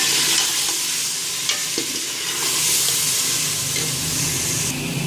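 Chicken and spice masala sizzling hard in hot oil in a steel pot just after a cup of water has been poured in, while a steel ladle stirs it and clinks against the pot a few times. The sizzle eases off near the end.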